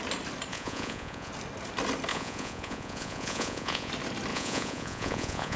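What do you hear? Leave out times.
Metal hand-truck cart carrying a stencil-spraying device, rattling and clicking irregularly as it is pulled over rough pavement.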